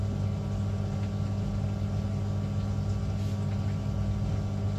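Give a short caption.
Beko bPRO500 washing machine running a steady, unchanging motor hum with its empty drum turning, part of its first calibration cycle.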